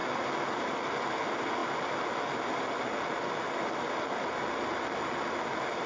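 Handheld torch burning with a steady hiss as its blue flame heats the nail of a dab rig.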